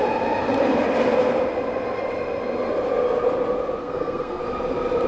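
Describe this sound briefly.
Kelana Jaya Line Bombardier ART two-car train departing a station. A broad rumble and hiss runs throughout.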